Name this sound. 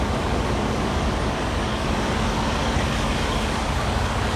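truck engine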